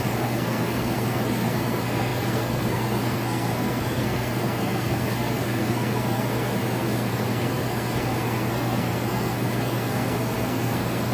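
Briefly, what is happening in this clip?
A steady low machine hum over an even background noise, unchanging throughout.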